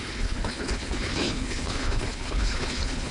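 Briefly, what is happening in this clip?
Mountain bike ridden along a forest trail: continuous rolling rumble from the tyres and frame, with frequent rattling knocks as it goes over the rough ground.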